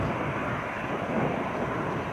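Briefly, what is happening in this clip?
Distant jet noise from an Airbus A320-214's CFM56 turbofan engines: a steady rush as the airliner moves away down the runway.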